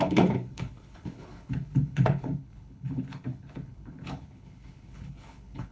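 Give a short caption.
A series of knocks and clunks as 2x4 timbers and one-handed bar clamps are handled and set on a wooden frame.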